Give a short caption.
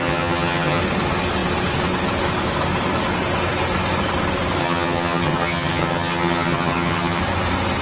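Kubota DC-108X combine harvester's diesel engine running steadily, a constant low drone that holds level throughout.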